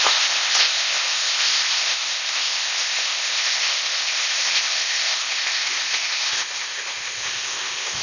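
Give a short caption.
Pork neck sizzling steadily on a hot round grill pan beside mushrooms and vegetables, a continuous frying hiss as the meat cooks.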